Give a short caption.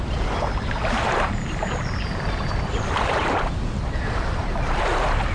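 Geese feeding with their bills in shallow water among floating leaves.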